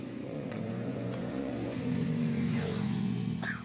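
Motorbike engines on the road: one passes close, its pitch rising and then falling away, and another engine carries on steadily after it.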